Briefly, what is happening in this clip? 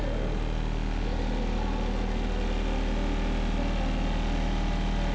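Steady low bass drone with a buzzy overtone stack from a competition vehicle's car audio subwoofer system, heard from outside the vehicle during a timed run.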